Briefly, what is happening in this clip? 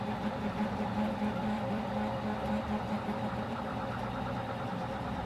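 Stepper motors of a Hypercube Evolution CoreXY 3D printer, running on steel shafts and linear bearings and driven by genuine Allegro A4988 drivers at reduced current, hum and whine in shifting tones as the print head moves.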